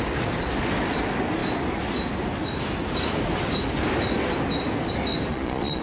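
A freight train's cars roll past with a steady rumble. From about one and a half seconds in come short, high wheel squeals, repeating roughly twice a second.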